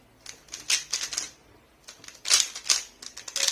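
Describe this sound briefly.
A 3x3 speed cube being turned fast by hand: bursts of rapid plastic clicking as the layers spin, broken by short pauses.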